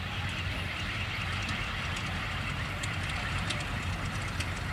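Big radial piston engine of a P-47 Thunderbolt fighter running as the plane rolls along the runway: a steady deep drone with a rough, crackling edge.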